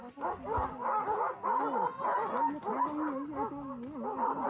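A team of sled dogs barking, yelping and howling together while the team stands still, many voices overlapping without pause, as sled dogs do when held back and eager to run.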